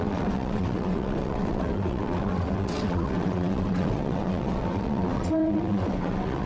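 Tosaden streetcar running, heard from on board: a steady hum over a rumbling wheel and track noise. A short clear tone with a click comes about five and a half seconds in.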